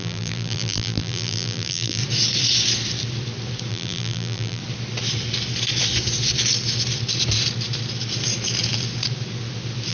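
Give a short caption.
A paper sticker strip rustling and crinkling in the fingers as it is turned over and unrolled, in bouts with small clicks and taps, over a steady low hum.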